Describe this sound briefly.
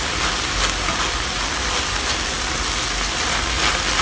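Ground pork and chopped wood ear mushroom filling sizzling steadily in a frying pan, with a few faint scraping strokes as it is stirred.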